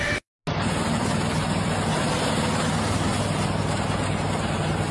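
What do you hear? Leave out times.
Three machines in turn, each cut off sharply. First a solar-panel cleaning robot's brush drive runs with a steady whine and regular clicks.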